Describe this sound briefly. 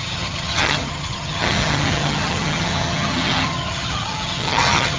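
Monster truck engine revving up and down hard as the truck climbs and jumps dirt mounds and crushed cars, with a few sudden bangs along the way.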